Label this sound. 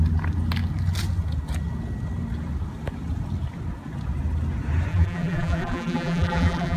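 car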